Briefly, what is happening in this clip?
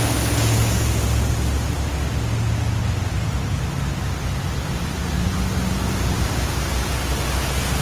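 Cars and pickup trucks driving through deep floodwater, their tyres throwing up spray with a steady rushing of water over the hum of their engines.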